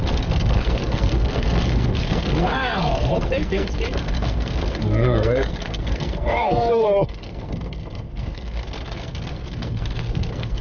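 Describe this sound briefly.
Heavy rain pelting a moving car's windshield and body, heard from inside the cabin as a loud, steady rush.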